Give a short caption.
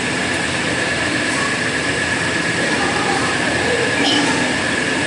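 A karate kiai.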